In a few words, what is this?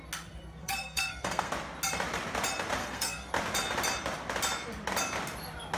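percussion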